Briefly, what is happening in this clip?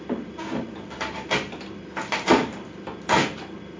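Kitchen cleaver chopping outer cabbage leaves fine on a wooden cutting board.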